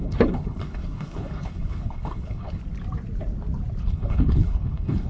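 Wind buffeting the microphone in a steady low rumble, with scattered small knocks and handling noises.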